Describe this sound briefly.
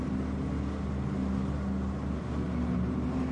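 A steady rumbling, hissing noise like a running vehicle, over low sustained drone tones.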